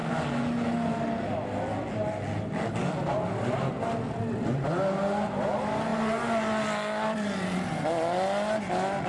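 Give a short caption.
Several banger-racing cars' engines revving hard at once.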